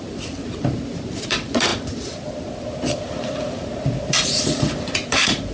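Tarot cards drawn from the deck and laid down on a wooden tabletop: a few faint taps and, about four seconds in, a soft slide of card over wood.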